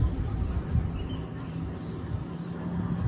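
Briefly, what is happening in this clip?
Small birds chirping and tweeting in short, scattered calls over a louder low rumble.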